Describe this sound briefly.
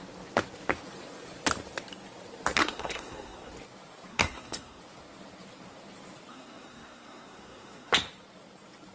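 Scattered sharp knocks and taps, about ten of them at uneven intervals with long gaps between some, over a steady faint hiss.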